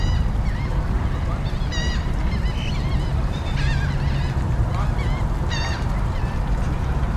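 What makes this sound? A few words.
bird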